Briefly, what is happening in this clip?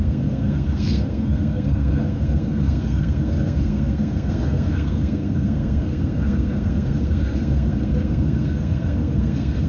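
Steady low rumble of an idling vehicle engine heard from inside the cab, with an occasional faint click.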